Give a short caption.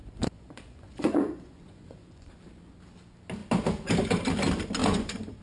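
Metal transmission parts clinking and clanking.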